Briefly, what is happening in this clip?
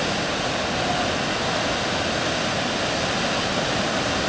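Waterfall with several falls pouring over a wide rock cliff into a plunge pool: a steady, even rush of falling water.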